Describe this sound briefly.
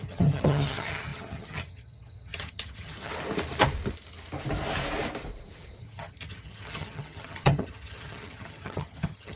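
Sponges squeezed and rubbed through thick, foamy cleaning paste: soft wet squishing and foam crackle, with sharper squelches now and then.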